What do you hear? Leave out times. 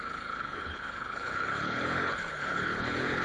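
Bajaj Pulsar RS200 motorcycle's single-cylinder engine pulling away.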